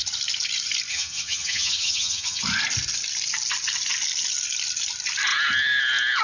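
Garden hose spray hissing steadily as it rinses a wheel and tire and splashes onto wet pavement, cutting off abruptly just before the end.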